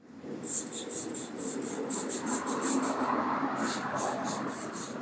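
Black chalk scratching on a wall in quick, uneven strokes as it draws.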